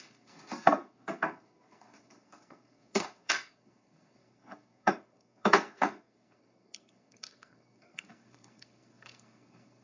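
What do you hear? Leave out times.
Dishes knocking and clinking in a kitchen sink, a string of sharp clatters.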